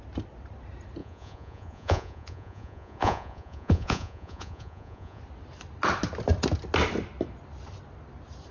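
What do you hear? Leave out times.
Axe striking a knotty chunk of firewood on a wooden chopping block: a string of sharp wooden knocks at irregular spacing.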